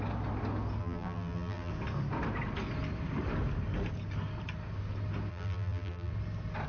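John Deere track excavators' diesel engines running steadily with a low hum, with irregular clanks and scrapes as the steel buckets dig through dirt and broken concrete.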